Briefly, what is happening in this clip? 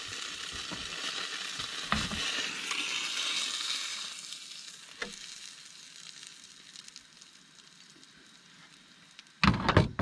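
Food sizzling in a hot frying pan.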